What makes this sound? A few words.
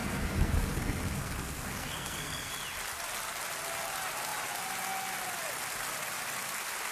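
audience applause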